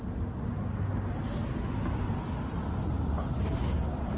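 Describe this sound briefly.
Street traffic with a large vehicle approaching, its rumble growing louder.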